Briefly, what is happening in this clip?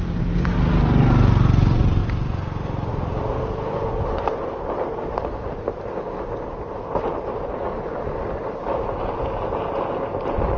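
Road and wind noise from riding a Onewheel electric board along a paved street.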